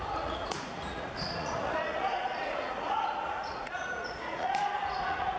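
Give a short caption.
A volleyball being served and struck during a rally.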